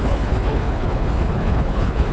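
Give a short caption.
Busy city street noise: passing road traffic under a steady low rumble of wind on the microphone of a moving camera.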